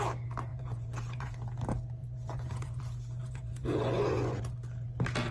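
Crinkling and rustling of a vinyl zippered makeup bag being handled and opened, with scattered small clicks and a longer scratchy stretch about four seconds in, over a low steady hum.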